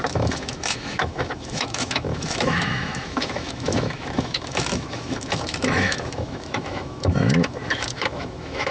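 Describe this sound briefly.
An audio cable and hands rustling, scraping and clicking against the plastic dashboard trim as the cable is worked down behind the dash. The sounds are irregular clicks and rustles with no steady tone.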